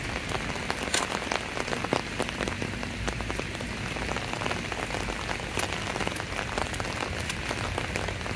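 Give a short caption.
Steady rain falling, with many sharp, close drop hits over an even hiss and a low rumble underneath.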